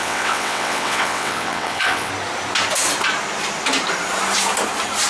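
Steady low hum inside a passenger train coach, broken by about half a dozen sharp clicks and knocks, the loudest about two seconds in.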